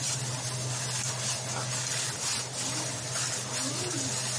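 A plastic-gloved hand kneading homemade play dough into flour in a glass bowl: soft, scratchy rustling strokes over a steady low hum.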